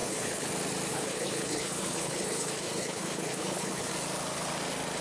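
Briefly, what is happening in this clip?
Car engine running steadily, its speed changing little.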